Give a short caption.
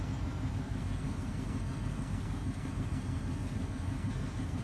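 Heavy truck engine idling steadily.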